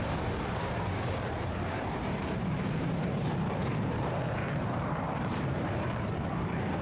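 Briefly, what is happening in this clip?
JASDF F-15J fighter jets taking off and climbing with afterburners lit.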